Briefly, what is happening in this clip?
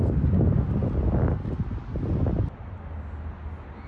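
Wind buffeting a phone microphone, a loud, uneven rumble.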